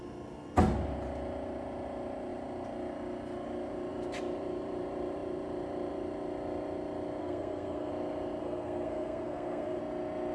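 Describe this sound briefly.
Kasto automatic vertical band saw running.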